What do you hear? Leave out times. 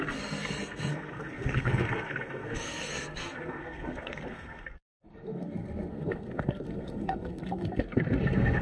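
A scuba diver's regulator breathing underwater, heard through a GoPro's underwater housing.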